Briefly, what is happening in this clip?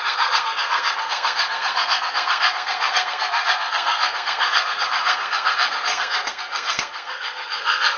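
O-gauge model steam locomotive and its train of flat cars running along three-rail track.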